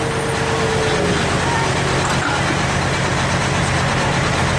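John Deere 4455 pulling tractor's diesel engine idling steadily after a pull. A thin whistle fades out about a second in, and there is one sharp click partway through.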